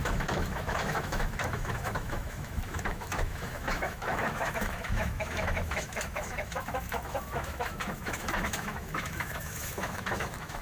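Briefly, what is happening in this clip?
Goats feeding on leafy fodder at a bamboo pen, with scattered clicks and rustles of chewing and pulling at the leaves and bird calls in the background.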